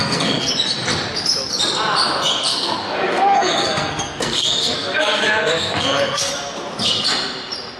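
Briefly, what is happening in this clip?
Basketball game sound: a ball dribbling and bouncing on a hardwood court, with players' voices calling out indistinctly throughout.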